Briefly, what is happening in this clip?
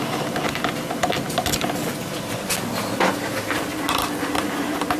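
Small irregular clicks and light metallic taps from an 8 mm hand tool and bolts being worked loose on a dirt bike's fuel tank and lower shrouds.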